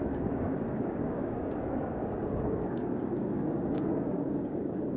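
Mitsubishi F-2 fighter's single turbofan jet engine, a steady distant roar after takeoff.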